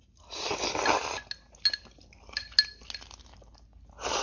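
Chopsticks clinking against a ceramic bowl, about four light ringing taps in the middle, between noisy slurps of noodles and broth from the bowl.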